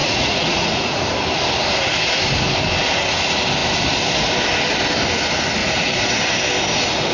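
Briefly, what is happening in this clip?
Airbus A320-232's IAE V2500 turbofan engines running at taxi power: a steady rushing noise with a thin, high, continuous whine.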